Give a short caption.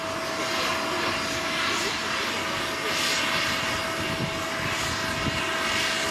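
Turbofan engines of a Flybe regional jet at takeoff power on a wet runway: a steady rushing noise with a held whine, swept by repeated phasing whooshes as the jet rolls.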